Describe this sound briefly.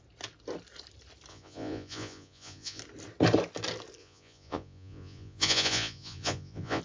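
Thick glossy slime being pressed and kneaded by hand, giving dense irregular crackles and pops of trapped air.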